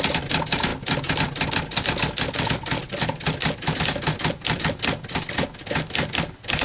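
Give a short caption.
Manual typewriter typing in rapid key strikes.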